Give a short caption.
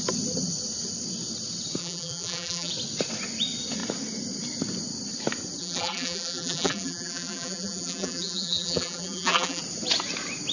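Steady high-pitched drone of tropical insects, with footsteps crunching on grass and dry leaves as scattered clicks, and a few short rising bird chirps.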